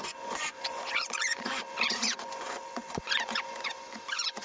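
Porter-Cable 20V cordless drill driving a step drill bit through a rusty steel plate clamped in a vise, enlarging a hole. The bit squeals and chatters in short, irregular squeaks with clicks as it cuts.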